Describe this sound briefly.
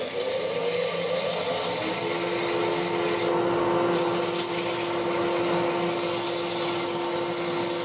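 Sandpaper pressed against a small wooden workpiece spinning on a wood lathe.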